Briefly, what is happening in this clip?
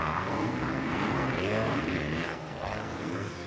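Motocross dirt bike engines revving on the track, their pitch rising and falling as the riders open and close the throttle.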